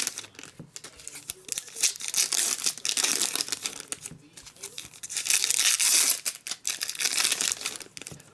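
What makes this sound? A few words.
card pack wrapper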